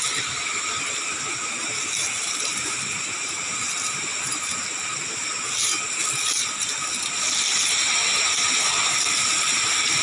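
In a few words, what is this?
ambient noise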